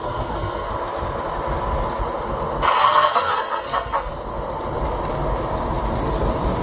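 MTH model New York City subway train running on layout track, a steady rumble of wheels and its onboard sound system. A brief, louder, high-pitched burst lasts about a second, starting about three seconds in.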